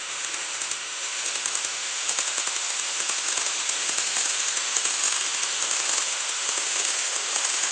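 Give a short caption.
Model train running across a plastic model truss bridge: a fast, dense clicking of wheels on the rails over a steady running hiss.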